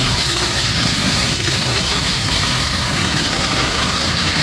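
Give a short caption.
Handheld pneumatic air tool run steadily, without pause, against the front hub and steering knuckle during a CV axle job. It makes a loud, dense buzzing noise with a low hum underneath.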